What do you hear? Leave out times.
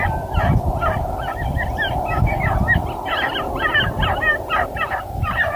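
A pack of beagles baying on a rabbit chase: many overlapping short cries ring out together for most of the stretch.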